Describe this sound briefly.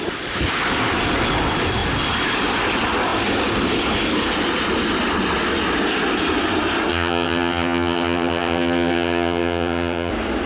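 Airbus A400M Atlas's four turboprop engines with eight-bladed propellers, as the transport aircraft comes in to land and rolls out along the runway.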